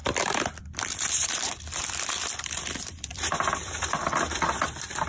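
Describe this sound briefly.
A plastic cookie package crinkling as it is handled and tipped, with small sandwich cookies clattering into a glass jar.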